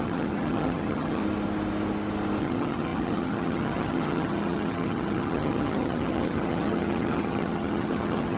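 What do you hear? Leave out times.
MSRTC Hirkani bus's diesel engine running under way, heard from inside the driver's cab.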